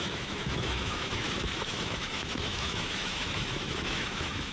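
Plastic bags and plastic wrapping rustling and crinkling as gloved hands rummage through them, with a few light knocks.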